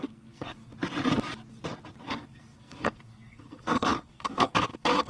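Steel hive tool scraping propolis off the wooden edges of a beehive deep box. Separate strokes at first, then quick, louder strokes close together from about three and a half seconds in.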